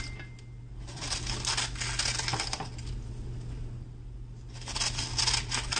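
Knife shredding a cabbage head held in the hand, a quick run of crisp crunchy cuts. There are two runs of cutting with a short pause in the middle.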